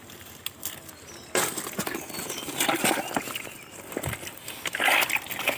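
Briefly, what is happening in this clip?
Hands rummaging and scraping through dry leaves, loose stones and mud under a boulder while digging for crabs: irregular rustling and crackling with scattered knocks of stone and a few low thumps.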